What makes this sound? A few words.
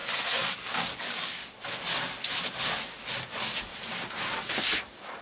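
sweeping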